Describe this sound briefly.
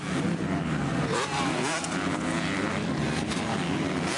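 450-class motocross bike engines racing, revving up and down in overlapping waves as riders accelerate and shift around the track.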